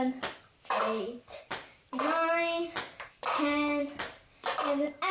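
A child's voice singing or vocalising in short held notes with gliding pitch, no clear words, with a few short taps between the notes.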